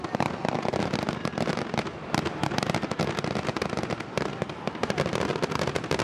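Aerial firework shells bursting in quick succession: a dense, continuous run of bangs and crackles.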